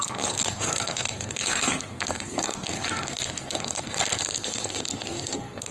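Plastic candy wrapper crinkling and crackling as it is handled and torn open and a gummy strip is pulled out: a dense run of sharp crackles that thins out near the end.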